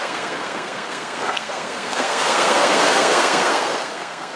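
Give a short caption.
Sea waves washing in three slow surges, each swelling and fading.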